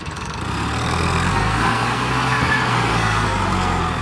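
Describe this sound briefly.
New Holland TS90 tractor's diesel engine working under load while pushing piles of soil.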